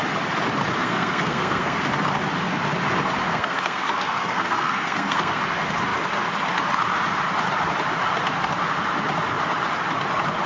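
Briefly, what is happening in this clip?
Miniature steam railway train running along the line, heard from aboard an open carriage: a steady rumble of wheels on the rails.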